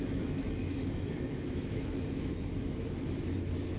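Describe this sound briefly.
Double-stack intermodal container train's well cars rolling past: a steady rumble of steel wheels on the rails, with a few brief high squeaks now and then.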